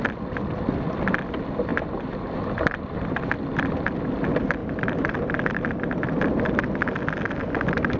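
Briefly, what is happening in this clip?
Mountain bike ridden fast over a leaf-covered dirt trail: wind rushing over the action camera's microphone, tyres rolling over leaves and dirt, and the bike rattling with many sharp clicks over bumps.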